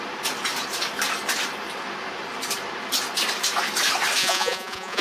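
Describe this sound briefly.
A young child splashing in water.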